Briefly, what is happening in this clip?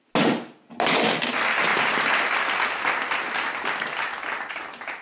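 Glass shattering.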